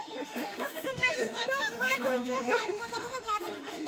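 Several women talking at once in a lively chatter, their voices overlapping.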